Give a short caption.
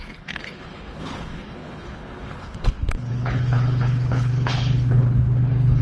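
A few light metal clinks.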